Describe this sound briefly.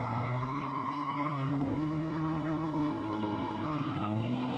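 Ford F-150's 4.6L V8 through an SLP Loudmouth exhaust, revved up and down over and over while the truck spins donuts, with tyres hissing on wet pavement.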